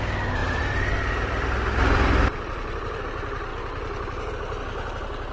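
Harley-Davidson Pan America's V-twin engine running as the motorcycle is ridden, with the sound rising briefly about one and a half seconds in and then dropping abruptly to a quieter, steady engine hum.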